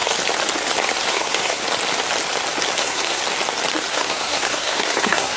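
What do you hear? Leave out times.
Steady rain falling.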